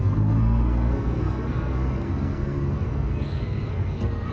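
A low rumble, loudest in the first second. Near the end comes a short noisy hiss of noodles being slurped up from a fork.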